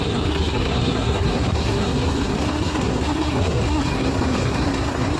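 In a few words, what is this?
tractor engine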